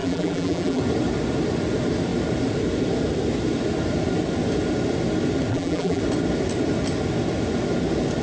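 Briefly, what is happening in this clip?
Steady rushing noise of a running forge.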